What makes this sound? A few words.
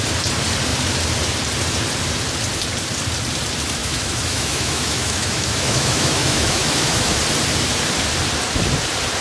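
rain and wind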